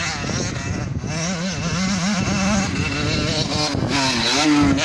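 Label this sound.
motocross bike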